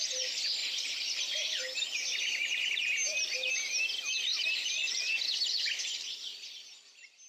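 A dense chorus of many small songbirds chirping and twittering together, with a low short note repeating about every second and a half underneath; the chorus fades out over the last second or two.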